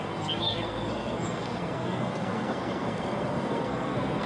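Steady rushing outdoor background noise, with a small bird chirping a few times about half a second in.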